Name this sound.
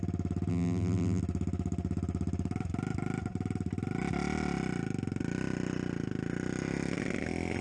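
dirt bike engine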